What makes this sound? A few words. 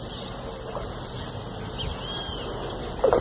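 insects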